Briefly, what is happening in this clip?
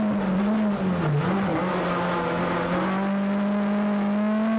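Hillclimb race car's engine heard from inside the cockpit, running hard at high revs.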